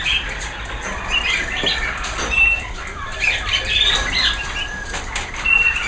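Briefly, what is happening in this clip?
Several American Singer canaries singing at once: a busy overlap of chirps and short trills.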